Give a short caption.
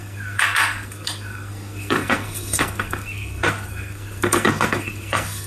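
A spoon and a mixing utensil clinking, knocking and scraping against a small bowl and a glass mixing bowl, in irregular strokes, as Milo powder is stirred by hand into butter icing. A faint steady low hum runs underneath.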